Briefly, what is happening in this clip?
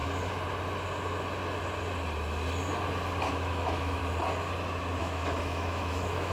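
Caterpillar 320C L hydraulic excavator's diesel engine running steadily under load.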